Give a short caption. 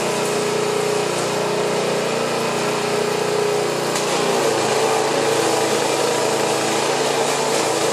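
Bearcat SC3305 chipper-shredder's small OHV petrol engine running steadily and loud while branches are fed in and chipped.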